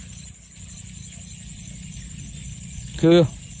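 Insects trilling steadily in a high, thin, fast-pulsing tone, over a low steady rumble. A man's voice comes in briefly near the end.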